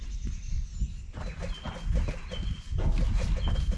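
A sheep bleating, over a low rumble.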